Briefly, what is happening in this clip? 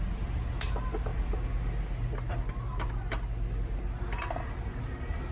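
Scattered clicks and knocks from the rear wheel, hub bearing and suspension joints of a TGB Blade 550 ATV as the wheel is rocked and turned by hand to check for play, over a steady low hum. The check finds no play.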